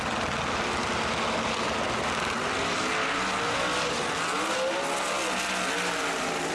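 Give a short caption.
Drag-racing car engines running loudly at the starting line.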